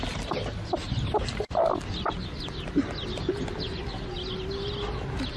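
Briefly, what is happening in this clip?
Chickens clucking: a run of short, sharp clucks.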